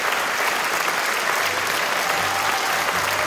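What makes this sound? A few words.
applause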